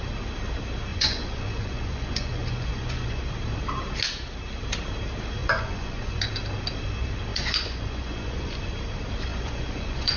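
Light metallic clicks and taps of steel stone holders and abrasive stones knocking together as new 70-grit stones are fitted into an engine cylinder hone by hand. About a dozen scattered clicks, the loudest a little past four seconds in, over a low steady hum.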